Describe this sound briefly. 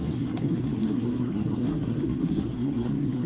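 Cabin noise inside a Boeing 737 airliner on its landing approach: a loud, steady, low rush of jet engines and airflow past the fuselage.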